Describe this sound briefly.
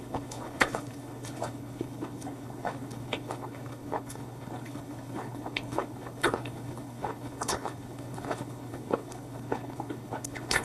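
Wet chewing and mouth smacks of a person eating live octopus (sannakji).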